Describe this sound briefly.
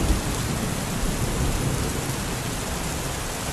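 Heavy rain falling steadily through a thunderstorm, with repeated rolls of thunder.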